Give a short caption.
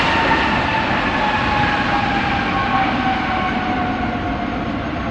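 Boeing 777 twin-engine jet taxiing past, its engine whine falling steadily in pitch and fading as it moves away over a broad rumble.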